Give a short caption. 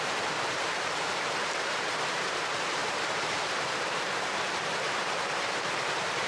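A shallow, rocky mountain stream rushing steadily.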